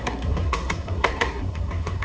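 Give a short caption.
Scattered light clicks and taps of plastic and metal as the lid of a pump-action airpot thermos is handled and flipped open, over a low steady hum.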